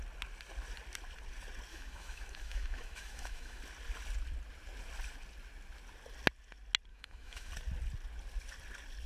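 Runners wading and splashing through shallow muddy floodwater, with a steady low rumble of movement on the microphone. Two sharp knocks come about two-thirds of the way through.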